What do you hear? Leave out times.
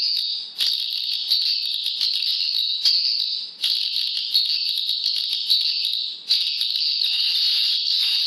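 Recorded swiftlet calls played through a loudspeaker by a swiftlet-house lure sound system.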